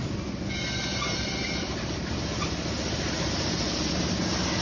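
Steady loud rumble of a moving vehicle, with a faint high whine for about a second near the start.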